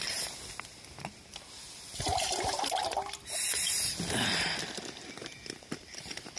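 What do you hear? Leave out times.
Camp cooking gear being handled in a small tent: scattered light clicks and clinks.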